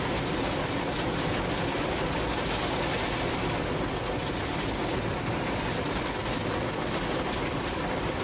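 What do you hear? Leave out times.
Steady heavy rain together with the continuous rumble and wet-road hiss of a moving vehicle, swelling and easing slightly a few times.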